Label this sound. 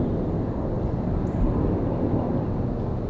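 engine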